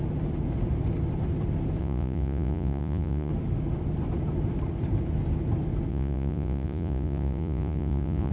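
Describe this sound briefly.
Steady road noise of a car driving at speed, heard from inside the cabin: a low rumble of tyres and engine.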